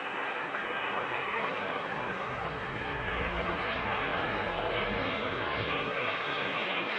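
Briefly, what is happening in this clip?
Airbus A330-300 airliner on landing approach, passing low overhead.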